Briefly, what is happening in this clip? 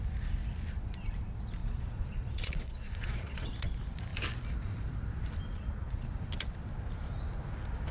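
Steady low rumble of wind on the microphone, with about half a dozen sharp clicks scattered through it from handling the fishing rod and reel.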